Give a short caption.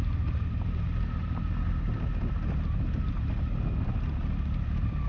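A big adventure motorcycle riding at a steady pace, its engine droning under heavy wind rumble on the camera microphone, with a faint steady whine above.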